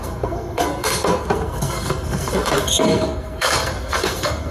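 Cooking pots clinking and knocking, several short sharp knocks spread through, as leftover macaroni is tipped from one nonstick pot into an electric pressure cooker's inner pot.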